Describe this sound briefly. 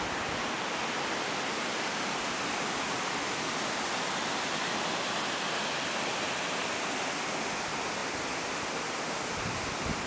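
Water pouring over a small concrete weir and rushing down a shallow rocky stream: a loud, steady rush of water.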